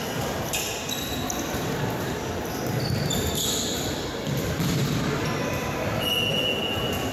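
Gym ambience during an indoor soccer game: a ball being kicked and bouncing on the hardwood court, with a sharper thud about four and a half seconds in, short squeaks of sneakers, and spectators talking, all echoing in the hall.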